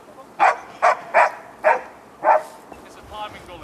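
Search and rescue dog barking five times in quick, uneven succession over about two seconds: short, sharp barks.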